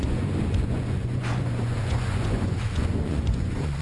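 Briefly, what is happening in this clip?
Off-road truck's engine running as it drives through mud, its pitch rising and falling with the throttle a few times, under heavy wind noise on the vehicle-mounted camera's microphone. A few short knocks come through along the way.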